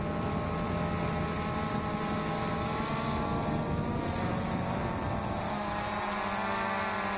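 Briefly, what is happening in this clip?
The DJI Phantom FC40 quadcopter's four brushless motors and propellers whine steadily, heard close up from the camera slung beneath the drone. The pitch of the stacked tones wavers and glides as the motors change speed.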